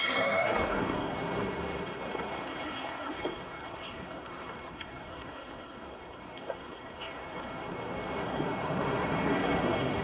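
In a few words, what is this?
ocean waves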